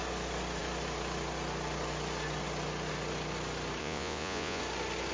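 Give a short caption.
Woodland Mills HM130MAX portable bandsaw mill's engine running steadily as the band blade cuts through a squared log.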